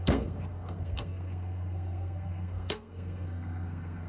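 Steel service-body compartment doors being shut, two sharp metal slams about two and a half seconds apart, the first the louder, over the steady low idle of the truck's 6.7 Cummins diesel.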